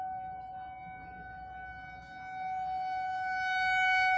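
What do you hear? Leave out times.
Federal Signal 2001-130 rotating electromechanical outdoor warning siren sounding a steady alert tone.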